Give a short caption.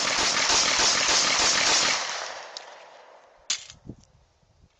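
Grand Power K100 pistol firing L7A1 Hinterberger ammunition in rapid strings of shots.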